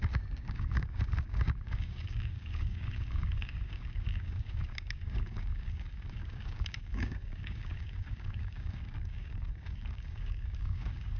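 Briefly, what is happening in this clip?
Heavy wind rumble on the microphone of a camera riding along a gravel trail by bicycle.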